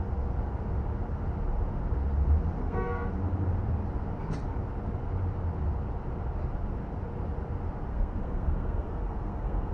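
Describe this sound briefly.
Cabin noise of a KAMAZ electric bus under way: a steady low rumble of tyres and road.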